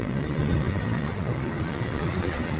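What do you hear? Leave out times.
Freight train of BTPN tank wagons rolling past: a steady rumble of steel wheels on rail.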